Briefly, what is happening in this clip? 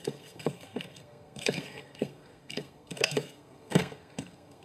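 Metal spoon stirring thick banana cake batter by hand in a bowl, clinking and scraping against the sides in quick, irregular strokes.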